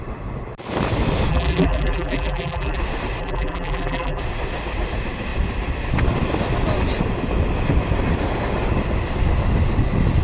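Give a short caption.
Track sound of the Gondwana Express's coaches running through at speed without stopping, heard from an open coach door: a steady rush of wheels on rail.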